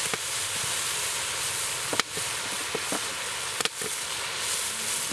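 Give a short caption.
Sauce, onions and meat sizzling steadily in a hot wok.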